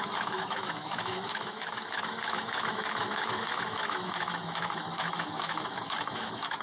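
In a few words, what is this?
sewing machine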